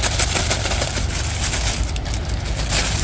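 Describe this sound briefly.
Plastic packaging rustling and crinkling in short bursts as a pair of meat-shredding claws is unwrapped by hand, over a low steady rumble.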